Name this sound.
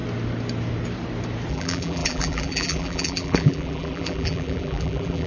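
ladder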